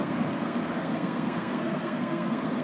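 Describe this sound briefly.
Inside a Montreal Metro Azur rubber-tyred train car running through the tunnel between stations: a steady, even rumble and hum, with a few faint clicks now and then.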